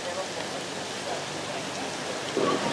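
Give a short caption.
A steady rushing noise.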